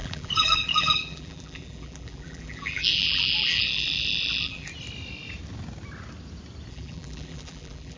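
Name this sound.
songbird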